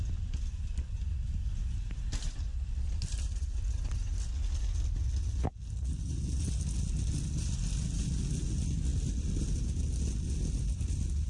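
Car cabin noise while driving: a steady low engine and road rumble with tyre hiss. The sound drops out abruptly for a moment about five and a half seconds in.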